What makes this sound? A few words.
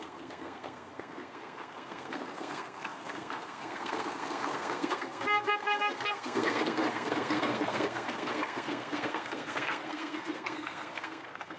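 vehicle horn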